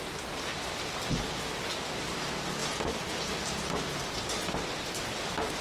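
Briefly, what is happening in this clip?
Hot oil sizzling steadily.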